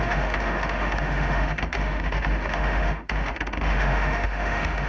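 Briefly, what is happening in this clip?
Sound from a camera mounted on a radio-controlled speedboat. After a few soft knocks it is nearly quiet.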